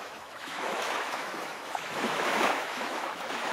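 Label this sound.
waves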